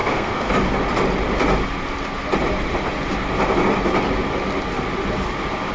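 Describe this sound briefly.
Interior running sound of a JR Kyushu 813 series 200 subseries electric train at speed: a steady rumble of wheels on rail with a few steady tones under it, broken by irregular sharp clacks as the wheels cross rail joints.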